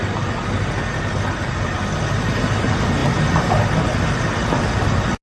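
A vehicle driving on a gravel track: steady engine and tyre noise. It breaks off for an instant about five seconds in, and a quieter low hum follows.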